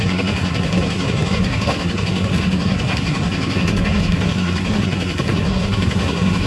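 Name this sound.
motor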